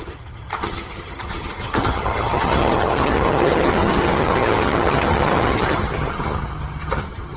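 A train passing by: rumbling wheels with irregular clicks over the rail joints, swelling to its loudest about three and a half seconds in and then fading away.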